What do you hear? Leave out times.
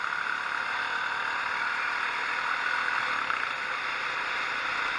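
Steady rush of wind noise over a helmet-mounted camera on a moving motorcycle, slowly growing louder as the ride goes on; no clear engine note stands out.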